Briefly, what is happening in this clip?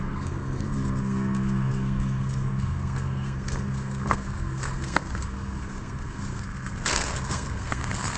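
Footsteps and a pack donkey's hooves on a gravel track, an irregular run of steps and stone clicks.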